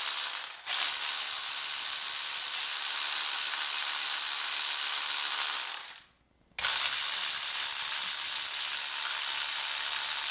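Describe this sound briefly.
Cordless electric ratchet spinning the steel M10 main bearing cap bolts down into an engine block, one bolt after another.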